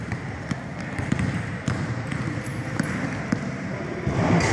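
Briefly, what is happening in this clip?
A basketball being dribbled quickly on a gym floor: a run of sharp, irregular bounces.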